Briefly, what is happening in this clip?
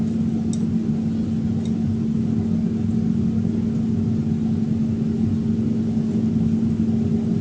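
Steady low hum with a constant pitch.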